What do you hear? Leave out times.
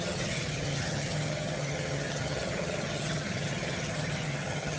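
An engine running steadily at an even pitch, with a constant hiss over it.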